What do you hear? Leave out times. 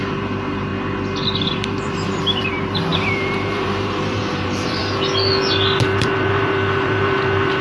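Scattered high bird chirps over a steady low hum.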